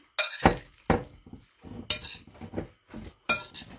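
Metal spoon stirring a minced-meat and vegetable mixture in a glass bowl, clinking sharply against the glass about five times, with softer scraping between.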